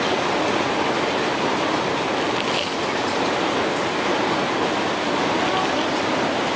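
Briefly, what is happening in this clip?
Steady, even hiss of noise.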